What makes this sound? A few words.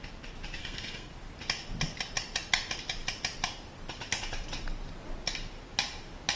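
clicks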